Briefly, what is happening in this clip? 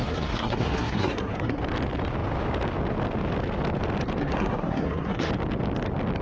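Heavy wind buffeting the microphone in an open-top convertible driving with its roof down.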